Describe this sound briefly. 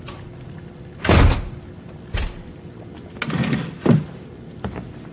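Household knocks and thuds.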